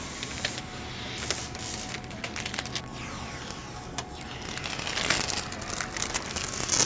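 Protective plastic film being peeled off a TV's bezel and screen, crackling and hissing in several pulls, with the loudest peels about four and a half and six and a half seconds in.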